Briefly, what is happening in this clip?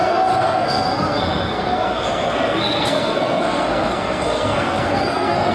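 Basketball bouncing on a hardwood gym floor during play, mixed with players' and spectators' voices calling out across the gym.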